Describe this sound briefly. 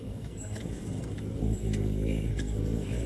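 Ruby-throated hummingbirds at a feeder: the low hum of their wings, with short high chirps and twitters scattered throughout.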